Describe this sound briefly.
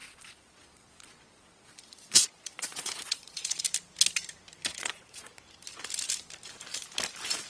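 Segmented tent poles being pulled from their nylon bag and clicked together, a run of sharp clinks and clacks with fabric rustling.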